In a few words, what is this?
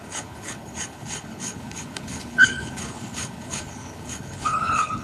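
bark rubbing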